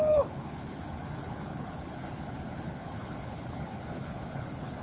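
Steady rush of a swollen river's flowing water, an even wash of noise; a brief held call sounds at the very start.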